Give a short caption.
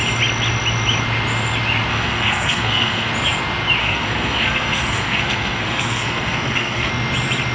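A flock of young ducklings peeping, many short high calls overlapping.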